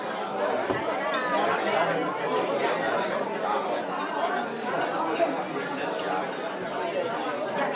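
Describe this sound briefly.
Many people talking at once: the overlapping chatter of a party crowd in a hall, with no single voice standing out.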